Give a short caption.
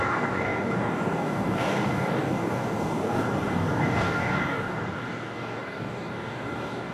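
Atlanta Streetcar light-rail vehicle running along street track, a steady rumble of wheels and motors.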